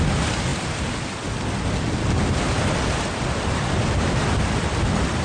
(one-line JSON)
{"title": "JQGM+RP Filotas, Greece - Leaves", "date": "2021-12-27 16:25:00", "description": "record by: Alexandros Hadjitimotheou", "latitude": "40.63", "longitude": "21.78", "altitude": "851", "timezone": "Europe/Athens"}